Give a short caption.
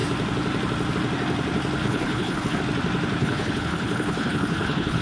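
JCB 3DX backhoe loader's diesel engine running steadily as the backhoe arm digs.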